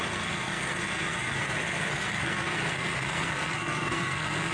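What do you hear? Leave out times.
A vehicle engine running steadily while under way on a rough road, with the engine and road noise growing gradually louder.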